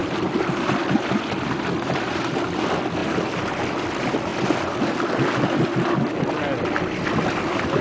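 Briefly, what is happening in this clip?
Steady wind on the microphone and water sloshing at a boat's side, with a low steady hum underneath.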